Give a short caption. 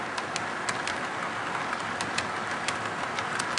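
HO scale model freight cars rolling past on the track: a steady rolling rattle of small metal wheels, broken by frequent sharp clicks.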